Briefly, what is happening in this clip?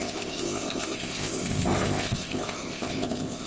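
Camping gas burners running with a steady hiss.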